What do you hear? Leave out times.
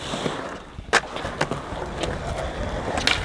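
Skateboard wheels rolling on concrete, a steady low rumble broken by a series of sharp clacks as the board is popped, flipped and landed.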